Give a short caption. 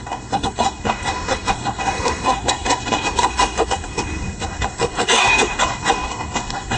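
Chickens clucking continually in short, rapid notes.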